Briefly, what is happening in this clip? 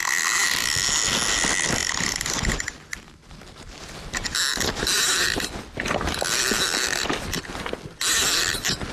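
Baitcasting fishing reel working under the pull of a big fish on the line: a steady whirring buzz from the reel, broken by stretches of fast clicking.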